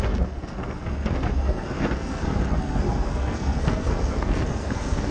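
Wind buffeting the microphone of a camera mounted on a racing bicycle at speed, a loud, steady rumble.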